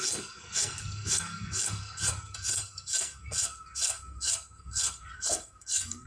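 A carrot being sliced into thin rounds on a boti, the fixed curved blade of a Bengali floor cutter: short cutting strokes in a steady rhythm, about two a second.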